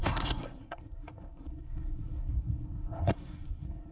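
Canada geese honking, with a loud harsh honk just after the start and fainter calls after it. A single sharp crack about three seconds in.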